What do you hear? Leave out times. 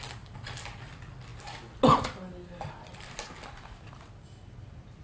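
Plastic snack wrapper crinkling as it is handled and torn open.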